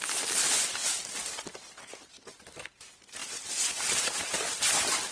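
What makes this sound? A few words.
packaging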